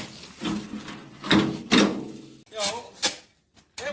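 A man's voice in several short, loud grunts and exclamations of effort while pushing a loaded wheelbarrow.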